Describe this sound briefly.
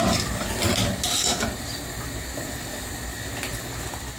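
A long metal spoon scraping and knocking against the inside of a stone-coated cooking pot as milk is stirred.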